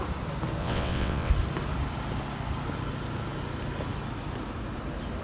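A car engine idling nearby, a low steady hum, with a single thump about a second in.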